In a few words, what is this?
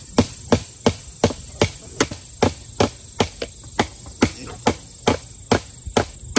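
hammer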